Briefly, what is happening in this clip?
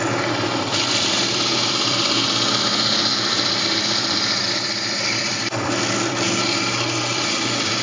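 Small coral band saw running, its blade grinding through the stony skeleton of a Duncan coral frag to clean up the base.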